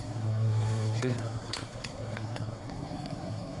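Brush noise from twigs and branches rubbing and snapping close by, with a few sharp clicks, over a steady low hum.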